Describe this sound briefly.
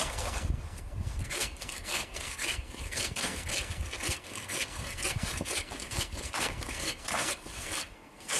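Hand saw cutting through a log in quick, irregular strokes, with a few louder, sharper strokes among them.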